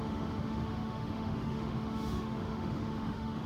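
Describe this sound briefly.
Suzuki GSX-S750's inline-four engine running at a steady cruising speed, its note holding the same pitch throughout, under heavy road and wind noise.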